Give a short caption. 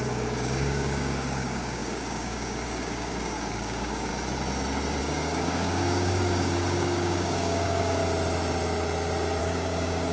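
New Holland T7050 tractor's six-cylinder diesel engine working under load as it pulls a loader wagon up onto a silage heap.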